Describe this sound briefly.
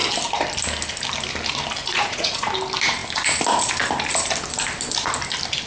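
Doberman eating raw beef tail and chicken from a stainless steel bowl: irregular wet chewing, licking and crunching of meat and bone.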